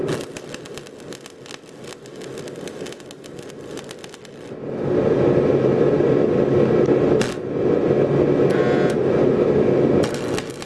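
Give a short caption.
Stick welder's arc crackling steadily as beads are run on the corners of a stacked steel billet to hold the layers tight for forge welding.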